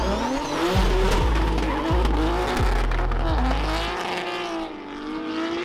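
Drift car engine revving hard, its pitch rising and falling again and again, with tyres squealing as the car slides.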